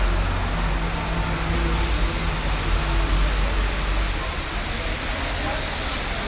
Koblenz, main station, Deutschland - Koblenz Hbf
Arguments at the bus station in front of the main station Koblenz. Binaural recording.